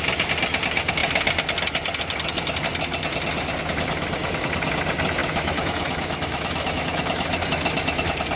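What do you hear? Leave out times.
Excavator-mounted hydraulic rock breaker hammering rapidly and without pause, over the steady running of the excavator's diesel engine.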